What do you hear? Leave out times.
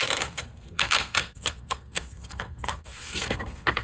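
Close-up paper-craft sounds from journal decorating: paper and stickers rustling, tearing and being snipped, with many short sharp clicks and taps.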